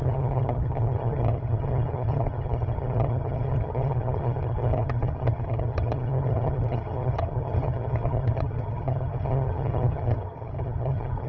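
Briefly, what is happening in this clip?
Bicycle rolling along a paved road, picked up by a handlebar-mounted GoPro Hero 4: a loud, steady rumble of tyres and road vibration through the handlebars, with a few small clicks and rattles.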